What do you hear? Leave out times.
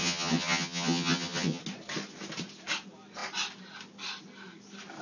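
Two Pekingese dogs play-wrestling, making dog noises amid busy scuffling.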